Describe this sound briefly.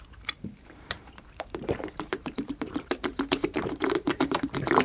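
Close-miked chewing of a soft dumpling, with wet mouth clicks.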